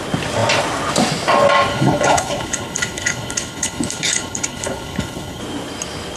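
Light metal clicks and knocks as a homemade water-cooled cylinder head is handled and seated on a Briggs & Stratton engine block. The loudest knock comes about one and a half seconds in, followed by a run of small quick clicks.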